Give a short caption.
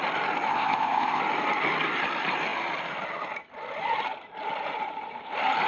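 Brushless outrunner electric motor (Turnigy G32, 530 kV) of a homemade RC tracked vehicle running under load through mud, a whine that rises and falls with the throttle.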